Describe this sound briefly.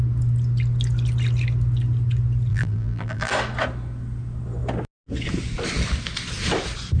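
Handling sounds over a steady low hum.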